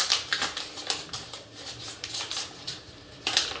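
A soft plastic packet of makeup-remover wipes crinkling and rustling as it is worked open and a wipe is tugged out. A run of crackles eases off in the middle, then a short louder burst comes near the end.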